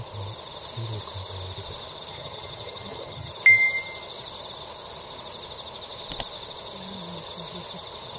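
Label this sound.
insects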